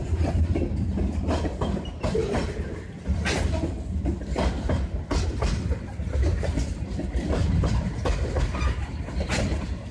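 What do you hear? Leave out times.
Freight cars, mostly tank cars, rolling past, their steel wheels clacking over the rail joints in a rapid, uneven run of clicks over a deep rumble.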